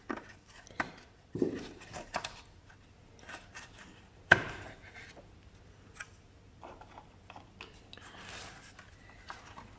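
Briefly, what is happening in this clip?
Plastic clicks, knocks and rustles from a BMW E46's front turn signal lamp housing and bulb socket being handled and fitted back.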